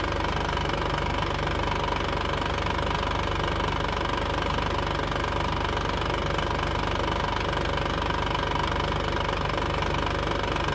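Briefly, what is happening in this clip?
An engine idling steadily, an even running sound with a constant tone that does not change.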